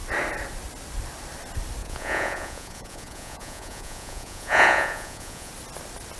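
A man breathing hard, three heavy breaths about two seconds apart: a hiker winded from a long uphill slog.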